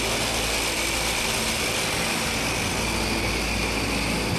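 Blast V1 coaxial electric RC helicopter hovering, its small electric motors and twin counter-rotating main rotors giving a steady high-pitched whir.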